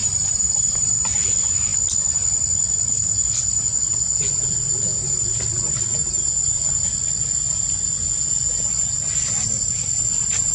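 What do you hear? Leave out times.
Insects shrilling in a steady, high, even tone that does not let up, with a few faint clicks over it.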